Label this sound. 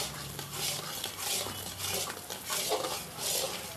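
spatula stirring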